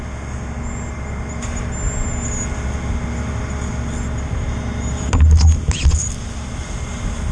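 Steady wind noise on the camera's microphone, with a few loud low thumps about five seconds in.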